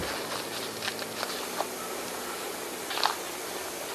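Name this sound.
rustling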